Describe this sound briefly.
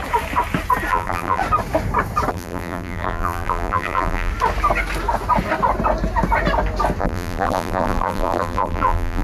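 Chickens clucking in rapid runs of short clucks.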